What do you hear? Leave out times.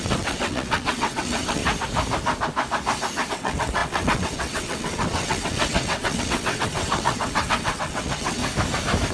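Steam locomotive hauling the train at speed, heard from a carriage window: a rapid run of exhaust beats mixed with the carriage wheels clattering over the rails.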